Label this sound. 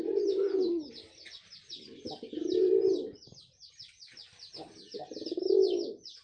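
pigeon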